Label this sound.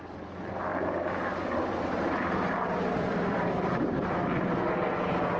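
engine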